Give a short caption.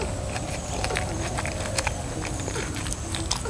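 Close-up chewing and biting of raw shrimp salad with fresh vegetables: a steady run of small wet clicks and crunches.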